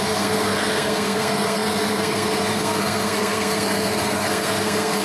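A/C vacuum pump running steadily with an even electric hum while it holds vacuum on the car's air-conditioning system, drawing UV dye in from the syringe.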